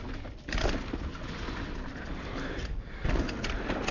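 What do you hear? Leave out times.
Mountain bike riding down a dirt singletrack: tyres rolling and crunching over dirt, leaves and stones, with the bike rattling and knocking over bumps, under a steady low rumble.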